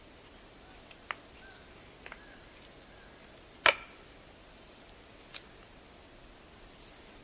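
A few light wooden clicks and one sharper knock about three and a half seconds in, as a hazel spindle is twisted into the cord of a bow drill's bow.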